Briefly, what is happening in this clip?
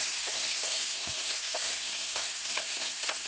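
Freshwater snails in their shells frying in a hot pan.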